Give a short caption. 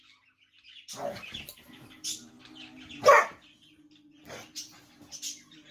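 Dogs barking at each other in play fighting.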